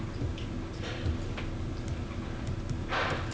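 Meeting-room tone: a steady low hum with a few faint scattered clicks, and a brief hiss near the end.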